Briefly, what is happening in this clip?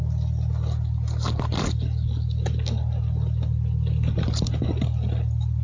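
Stihl MS 500i chainsaw idling steadily.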